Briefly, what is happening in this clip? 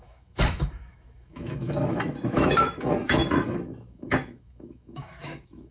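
Kitchen items being handled on a counter beside a stand mixer.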